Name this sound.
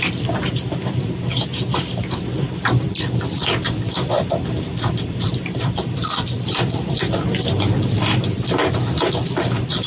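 chewing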